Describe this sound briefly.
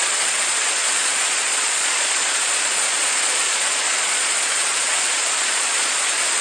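Liquid-propellant staged-combustion rocket engine firing on a test stand, its exhaust making a loud, steady rushing noise that holds even throughout.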